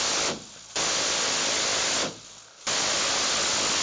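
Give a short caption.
Quad-mounted M134 Miniguns, 7.62×51mm six-barrel electric rotary machine guns, firing a series of bursts. At this rate of fire each burst is one continuous ripping noise rather than separate shots.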